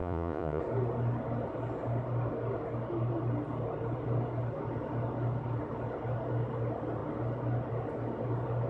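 Box fan running: a steady whirring rush of air with a low hum that pulses in an even rhythm.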